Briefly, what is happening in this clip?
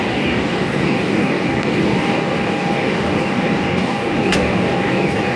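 Steady rushing background noise inside an Airbus A320 cockpit, ventilation and airflow.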